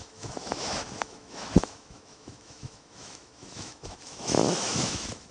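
Handling noise from a phone held in the hand: irregular rubbing and small knocks against the microphone as the phone is moved, with one sharp knock about one and a half seconds in and a longer, louder rub near the end.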